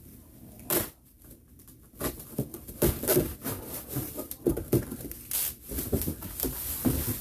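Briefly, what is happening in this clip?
A box cutter slicing through packing tape and cardboard, and the cardboard box flaps being pulled open, giving a run of irregular scrapes, taps and rustles.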